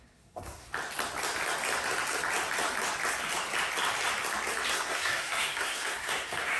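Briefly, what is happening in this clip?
Audience applauding.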